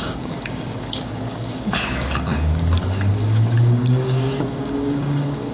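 Close-miked chewing, biting and wet mouth sounds of people eating roasted turkey wing and cheesy spinach casserole, with small clicks and smacks. A low hummed "mm" from a voice comes in about two seconds in and lasts a couple of seconds.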